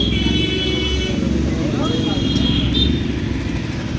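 A motor vehicle's engine running close by in street traffic, a steady low rumble, with a high whine during the first second and a half and again briefly about two and a half seconds in.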